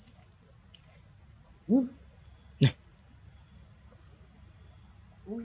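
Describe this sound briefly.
Insects calling in a steady high-pitched drone.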